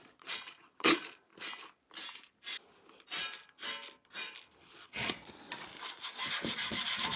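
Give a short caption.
Sandpaper rubbed by hand over the primed sheet-metal cab of a toy truck, wet-sanding. It starts as separate strokes.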